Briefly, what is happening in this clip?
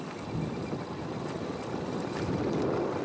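Wind buffeting the microphone of a moving camera: a steady rumbling rush with no distinct events.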